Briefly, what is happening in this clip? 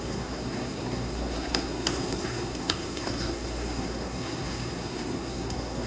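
Metal spoon stirring and scraping rice in a stone bowl.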